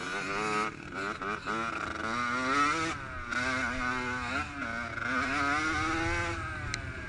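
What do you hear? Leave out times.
Yamaha YZ85 two-stroke motocross engine under riding load, its pitch rising and falling over and over as the rider revs up, shifts and backs off through the track. A low rush of wind on the microphone runs underneath, with a few sharp knocks from the rough ground.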